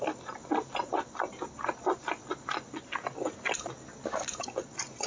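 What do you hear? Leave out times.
Close-up mouth sounds of a person eating spicy squid balado with rice and raw side vegetables: steady wet chewing and lip smacks.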